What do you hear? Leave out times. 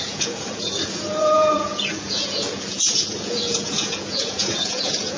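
Pet budgerigars chirping and chattering.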